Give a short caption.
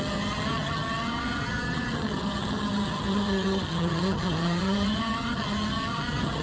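TM KZ-R1 125cc two-stroke shifter kart engine at race pace, its pitch climbing as the kart accelerates and dropping as it slows for corners, over and over.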